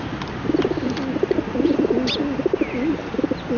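Pigeon cooing in a low, wavering roll for about three seconds, starting just under half a second in, with a few short sparrow chirps above it.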